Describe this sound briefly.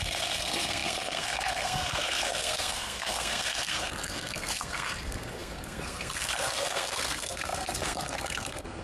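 Water running from an outdoor standpipe tap and pouring onto leafy greens in a plastic basin as they are rinsed by hand.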